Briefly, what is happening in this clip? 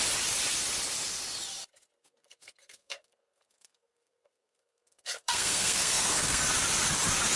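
Benchtop table saw running and ripping a sheet of plywood, a loud, even, hissing whir.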